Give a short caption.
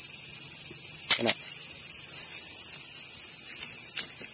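Steady, high-pitched chorus of night insects.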